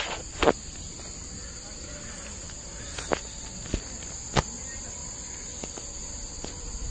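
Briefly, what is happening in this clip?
A steady high-pitched insect drone.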